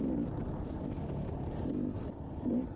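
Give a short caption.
2014 KTM 300 XC-W two-stroke single-cylinder dirt bike engine revving up and down over and over as the rider works the throttle through tight trail, with the clatter of the bike over rough ground.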